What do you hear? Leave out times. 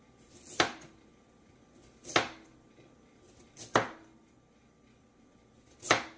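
Kitchen knife slicing through a raw carrot and knocking on the cutting board.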